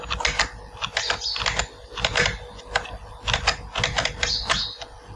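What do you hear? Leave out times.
Computer keyboard being typed on in short bursts of key clicks with pauses between them.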